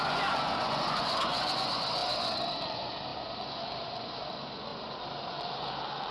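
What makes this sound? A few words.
go-kart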